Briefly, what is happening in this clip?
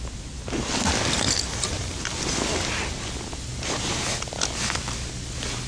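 Irregular crunching and rustling in short clusters: boots and gloves on the ice and slush around a fishing hole, and clothing moving as the angler shifts and handles the rod.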